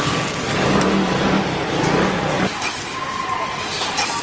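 Rice noodles and chicken sizzling in hot oil in a wok over a charcoal fire, a steady frying hiss, with a few sharp clicks of the metal ladle near the end. A low rumble joins in for the first half and stops abruptly about midway.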